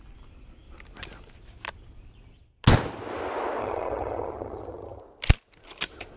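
Two gunshots about two and a half seconds apart, the first trailed by a long echo rolling away through the woods. A few light clicks follow the second shot.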